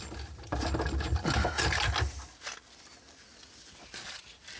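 Moulded plastic circuit-breaker housing parts rubbing and scraping against each other as the back panel is worked free of the base, with small irregular knocks. It stops about two and a half seconds in.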